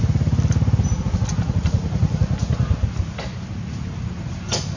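A small motorcycle engine idling, a low, rapid, even putter that eases off somewhat after about three seconds. A few short sharp clicks sound over it, one louder near the end.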